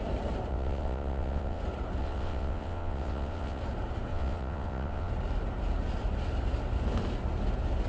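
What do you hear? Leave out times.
Steady road and engine noise of a moving car, heard inside the cabin, with a deep low rumble underneath.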